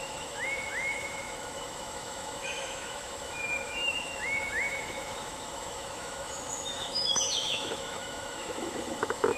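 Forest birds calling: short whistled notes, several rising in quick pairs, with a brief cluster of higher calls in the middle, over a steady high-pitched hum. A few short snaps or knocks sound near the end.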